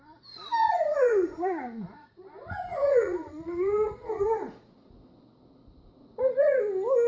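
German Shepherd dog howling: a few short whines, then three long wavering howls, the first sliding down in pitch, with a pause of about a second and a half before the last.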